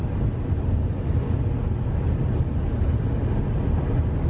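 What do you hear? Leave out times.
Steady road and engine rumble heard inside the cabin of a moving car.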